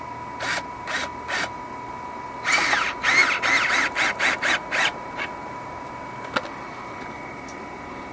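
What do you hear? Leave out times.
Cordless drill driving screws into a water heater's metal mounting flange. It runs in short trigger bursts: a few brief pulses first.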